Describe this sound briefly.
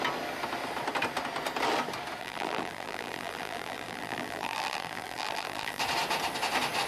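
A vehicle running with a steady high whine and frequent rattles and knocks.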